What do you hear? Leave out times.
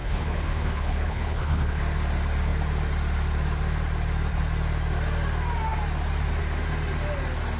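Ford Pinto 2.0-litre four-cylinder engine with an unleaded cylinder head, idling steadily in a Robin Hood Series 3 kit car.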